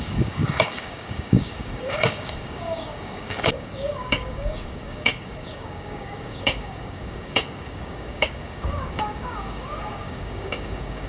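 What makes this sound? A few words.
clicks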